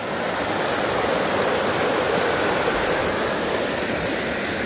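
Shallow mountain river rushing over rocks in small rapids: a steady hiss of running water.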